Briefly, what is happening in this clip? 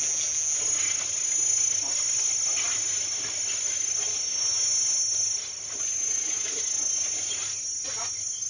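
Insects chirring steadily at a high pitch.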